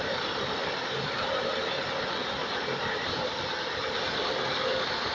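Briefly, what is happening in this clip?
Mobile rice threshing machine running steadily, a dense even mechanical noise.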